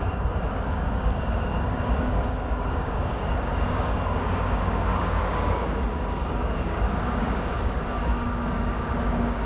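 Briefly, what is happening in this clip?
A loaded coal train rolling past.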